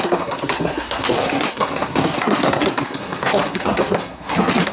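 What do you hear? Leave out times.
Large plastic storage bin with a snap-on lid being lifted down from a stack, carried and set on the floor.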